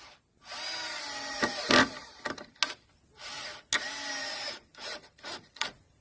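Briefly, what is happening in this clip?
Cordless drill running in several bursts into wood, a steady motor whine that starts and stops, with a few sharp clicks.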